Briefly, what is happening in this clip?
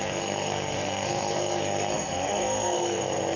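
A motor engine running steadily, with a thin high whine above its drone.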